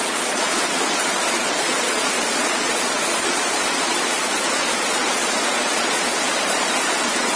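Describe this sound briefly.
Heavy rain pouring down.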